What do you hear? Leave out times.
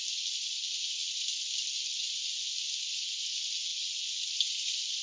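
Steady rain falling, heard as a thin, even hiss with no low end.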